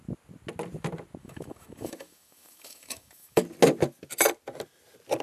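Coleman retro cooler being handled and opened: a run of light clicks and knocks, then a cluster of sharp metallic clicks and clacks about three and a half seconds in as the metal latch is flipped and the lid swings open.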